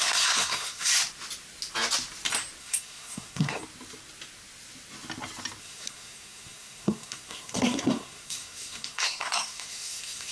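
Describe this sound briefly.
Stainless-steel knives of a McCook kitchen knife set clinking against each other and their block in sharp, ringing clicks.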